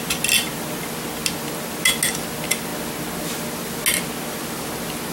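Small stainless-steel screws and parts of a Marlin 336SS lever-action rifle clinking and clicking as they are handled and set down: a few sharp, light clicks, the loudest pair about two seconds in.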